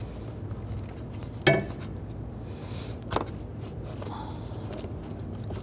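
Ratchet and socket work on an intake-tube hose clamp: a sharp snap about one and a half seconds in, a weaker click later, and a quick run of light ratchet clicks near the end, over a low steady hum.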